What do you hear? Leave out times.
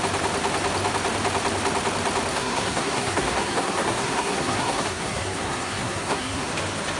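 Computerized embroidery machine stitching at speed.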